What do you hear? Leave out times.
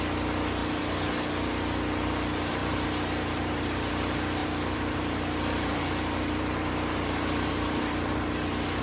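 Pressure washer running: a steady machine hum under the hiss of its water jet blasting the wooden deck of a flatbed trailer.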